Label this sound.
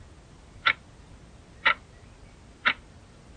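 clock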